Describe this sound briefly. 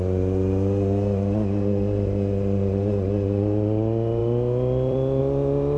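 Kawasaki Z900's inline-four engine running under way, ear-splittingly loud.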